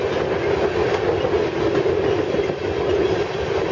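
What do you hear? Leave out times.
Loaded freight cars of a long coal train rolling past at speed: a steady rumble with wheels clicking rhythmically over the rail joints.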